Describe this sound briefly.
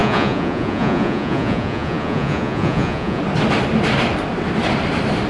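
London Underground Northern Line 1995 Stock tube train running at speed through a deep-level tunnel, heard from inside the carriage: a steady rumble of wheels on rail with irregular clacks and rattles.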